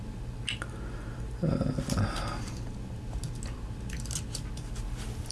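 A few sharp, scattered clicks of a computer keyboard and mouse, the loudest about half a second in and near the end, with a brief low rustle about one and a half seconds in.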